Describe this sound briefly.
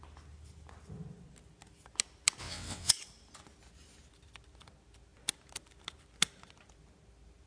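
Sharp, irregular plastic clicks and taps.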